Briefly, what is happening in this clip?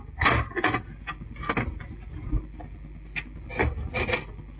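A satellite receiver's top cover being slid onto its chassis and pressed into place by hand: irregular clicks, knocks and scraping.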